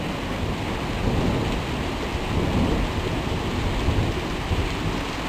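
Thunder rumbling on and on under steady rain.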